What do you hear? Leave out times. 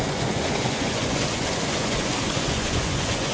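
Warm-water discharge gushing from a concrete pipe into a creek: a steady rush of falling water.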